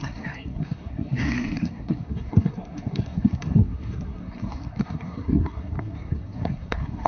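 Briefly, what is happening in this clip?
Horse cantering on a sand arena: a run of dull, irregular hoofbeats on the soft footing, with other horses' hooves working nearby.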